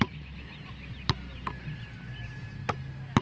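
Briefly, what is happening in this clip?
Basketball bouncing on a hard outdoor court: about eight sharp single bounces at uneven intervals.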